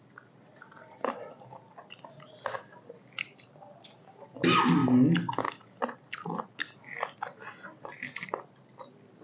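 Close-up chewing and lip smacking of people eating boiled chicken by hand, with many small scattered clicks. About four and a half seconds in comes one short, louder cough.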